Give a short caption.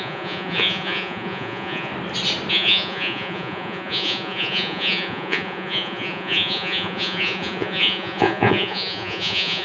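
Birds chirping over and over in the background.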